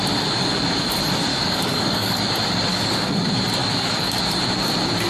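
Steady rushing room noise with a constant high chirring of crickets, a few light clinks of cutlery on steel bowls and plates, and a brief louder low sound about three and a half seconds in.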